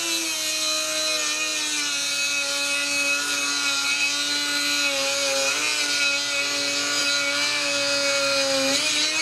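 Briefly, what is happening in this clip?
Dremel rotary tool with a reinforced cut-off wheel cutting through the rusted steel rod of an exhaust hanger. Its steady high whine drops in pitch and wavers as the wheel bites into the metal under load.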